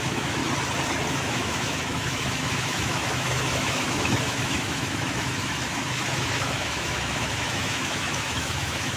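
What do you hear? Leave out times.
Steady rush of rain and splashing water as vehicles drive through a flooded street.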